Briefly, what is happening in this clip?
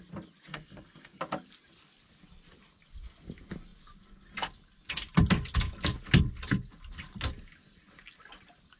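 Freshly caught tilapia flapping in the wet bottom of a boat.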